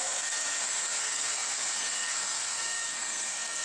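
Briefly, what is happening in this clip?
Lionel O gauge Polar Express model train running on its track: a steady hissing running noise that swells and fades as the train circles past, with faint thin high tones over it.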